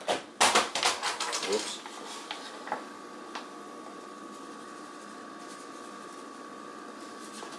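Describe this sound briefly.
Kitchen handling sounds as flour is measured out by eye into a container: scattered clinks and knocks of a container and utensils.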